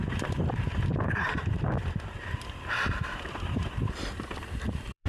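Strong wind buffeting the microphone during a mountain bike ride, mixed with the knocking and rattling of the bike over rough dirt trail. The sound cuts out completely for an instant a little after four and a half seconds in.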